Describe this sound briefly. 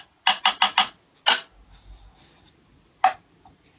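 Sharp metallic taps of a hand tool's tip against metal screws and frame parts of an electric unicycle.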